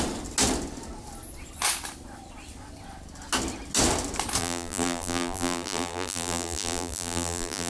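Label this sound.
hammering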